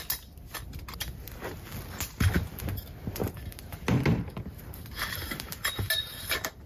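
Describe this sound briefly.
Segmented campfire cooking tripod being assembled: its pieces clinking, rattling and knocking together in irregular bursts.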